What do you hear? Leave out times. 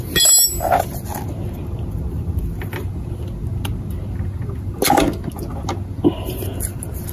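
Metal parts clinking and knocking as gloved hands work at a motorcycle engine's flywheel.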